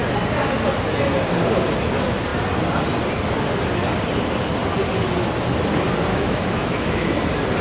Faro, Portugal - Faro - Portugal - Airport
Faro - Portugal
Aéroport - ambiance hall d'embarquement.
Zoom H3VR
7 October 2018